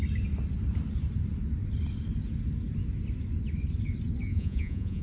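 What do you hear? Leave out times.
Small birds chirping repeatedly in short high calls over a steady low rumble.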